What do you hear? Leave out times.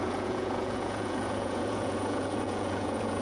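AgustaWestland AW139 twin-turbine helicopter descending to land: loud, steady rotor and engine noise.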